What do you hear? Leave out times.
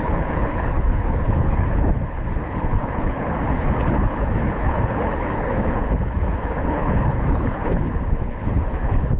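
Electric scooter riding along a town road.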